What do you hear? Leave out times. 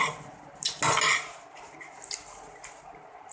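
A metal spoon scraping and clinking against a ceramic plate as rice is scooped up.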